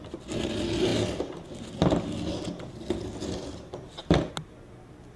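Utility knife blade scraping and cutting through a vinyl sticker on a tabletop, with two sharp knocks, about one and a half and four seconds in.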